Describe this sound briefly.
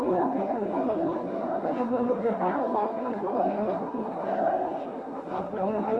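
Steady chatter of many voices talking at once, none standing out clearly.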